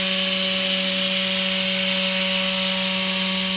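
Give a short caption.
High-speed CNC router spindle face-milling an aluminium plate.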